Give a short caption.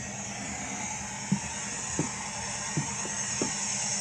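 Norfolk Southern diesel locomotives passing close by, heard from inside a closed car: a steady low drone that grows louder.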